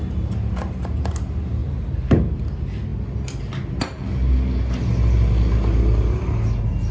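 A steady low drone with a series of sharp knocks and clicks as a fiberglass helmet shell and its mold are handled; the loudest knock comes a little under two and a half seconds in.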